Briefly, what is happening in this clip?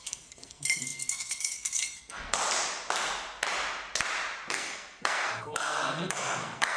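Teaspoons stirring and clinking against mugs.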